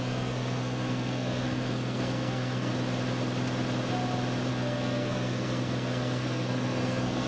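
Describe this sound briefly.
Single-engine light aircraft's engine and propeller droning steadily at constant power, heard from inside the cockpit as an even, low hum.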